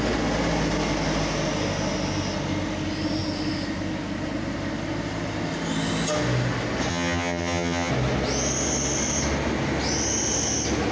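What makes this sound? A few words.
truck engine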